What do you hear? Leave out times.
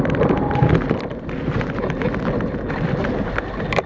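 Trek Elite 8.6 mountain bike ridden along a leaf-strewn dirt trail, heard from a handlebar-mounted GoPro: wind rushing over the microphone and tyres rolling over leaves and dirt, with frequent rattles and knocks from the bike over bumps.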